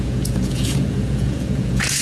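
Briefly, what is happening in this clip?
Tarot cards being shuffled and handled: faint scattered flicks and rustles.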